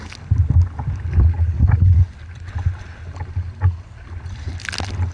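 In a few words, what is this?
water splashing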